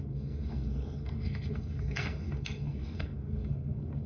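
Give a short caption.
Cardboard eyeshadow palette being handled and opened: scattered rustles and light clicks.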